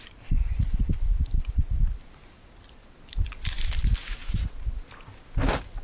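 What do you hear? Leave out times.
A person chewing and biting into a footlong sub sandwich close to the microphone: irregular clusters of soft low thuds.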